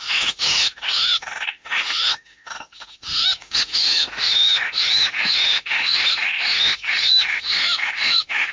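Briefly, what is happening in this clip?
Red-whiskered bulbuls calling in a dense, rapid stream of harsh, overlapping notes: the agitated calling of bulbuls fighting.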